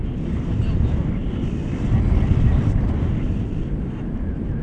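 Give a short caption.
Airflow from a tandem paraglider's flight rushing over the camera's microphone, a loud, low, uneven rumble that swells and eases as the wing descends low over the snow toward landing.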